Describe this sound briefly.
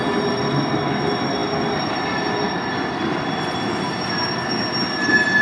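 Canadian National freight train rolling through a junction, steel wheels squealing against the rails: several steady high squeal tones over the rumble of the passing cars. The tones shift as cars pass.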